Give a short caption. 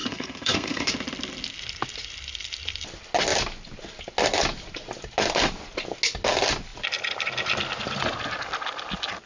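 Food cooking in a metal pot.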